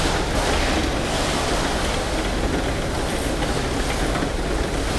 Sint-Jans-Molenbeek, Belgium - Rain on skylight, vacuuming indoors
We were having coffee downstairs when a massive thunderstorm struck outside. I put the recorder under the skylight and it recorded the last moments of the downpour, mixed with the sounds of the building being cleaned with a vacuum cleaner. The FoAM space being cleaned inside and out. Recorded just with EDIROL R-09 recorder.
België - Belgique - Belgien, European Union, 19 June 2013